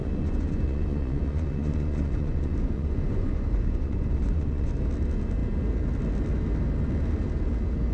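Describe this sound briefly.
Airbus A320 jet engines at takeoff thrust, heard inside the cabin during the takeoff roll: a steady, loud deep rumble with thin steady whining tones on top.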